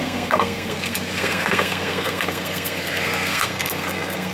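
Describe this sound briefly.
Small metal clinks and rattles from handling stainless steel machine screws and a timber board on a steel fence bar.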